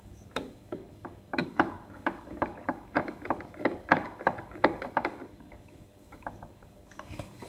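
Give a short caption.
Hand screwdriver turning screws into a coffee machine's plastic side frame.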